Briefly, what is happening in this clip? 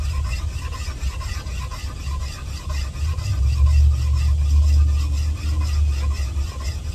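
Steel vise jaw being rubbed back and forth on a flat stone to lap its face flat.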